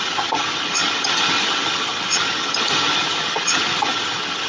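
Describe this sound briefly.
Computer mouse clicking at irregular intervals over a faint steady hiss.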